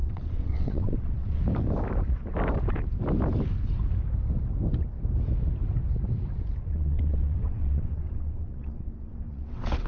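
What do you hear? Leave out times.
Wind rumbling on the microphone of a kayak out on choppy open water, with water slapping against the plastic hull now and then.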